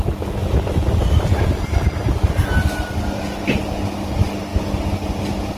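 Steady hum of an idling car with its air-conditioning fan running, heard from inside the cabin, over an uneven low rumble.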